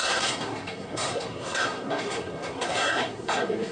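Paper rustling and pencils rubbing and scraping on desks as students write, in short uneven bursts, the loudest just after the start.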